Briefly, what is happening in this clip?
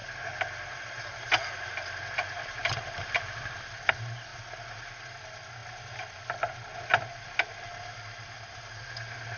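Off-road 4x4's engine running at low revs with a steady low hum, with a dozen or so irregular sharp clicks and knocks scattered through it.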